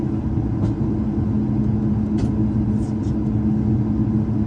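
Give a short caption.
Steady cabin noise of an Airbus A220-300 on the ground at low thrust: an even rumble from its Pratt & Whitney PW1500G geared turbofans with a constant hum, heard from inside the cabin beside the wing.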